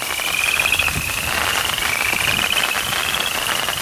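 Small frogs calling from a rain-flooded pond, which the hiker takes for spring peepers: several overlapping trills, each a rapid run of pulses rising slightly in pitch over about a second, over a steady low rush of rain and wind.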